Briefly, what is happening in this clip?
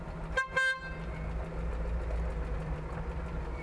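Off-road 4x4 engines running at low revs, a steady low rumble, as vehicles crawl down a muddy slope. A short horn toot comes late on, after a few brief high whistle-like tones.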